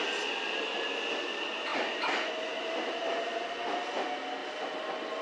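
Nagoya Railway (Meitetsu) electric train pulling away from the station, its motor whine slowly rising in pitch as it gathers speed, with a few sharp clacks of wheels over rail joints.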